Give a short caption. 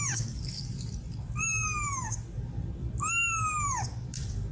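A kitten mewing.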